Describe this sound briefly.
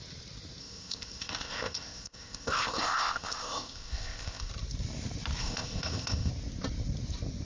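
A metal spoon stirring and scraping rice in an aluminium bowl, with sharp clinks of metal on metal and a few short scraping bursts.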